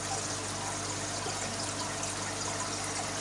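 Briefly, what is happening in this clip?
Aquarium water trickling and bubbling from the aeration and filtration, a steady soft wash with small pops and drips.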